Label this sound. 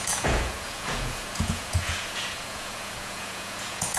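keyboard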